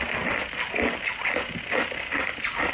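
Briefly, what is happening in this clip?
Hard ice being chewed, close to the microphone.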